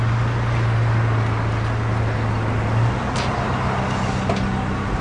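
A vehicle engine idling with a steady low hum, which shifts down a little about halfway through. There is a single sharp click shortly after.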